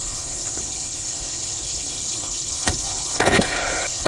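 A nail gun driving nails into plywood roof sheathing. It fires in two quick pairs of sharp shots in the last second and a half, after a fainter knock.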